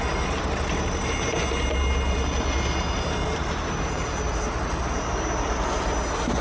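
Traxxas TRX-4 radio-controlled crawler's electric motor and gears whining steadily as the truck crawls through deep snow, over a steady low rumble, with a couple of faint clicks about one and a half seconds in.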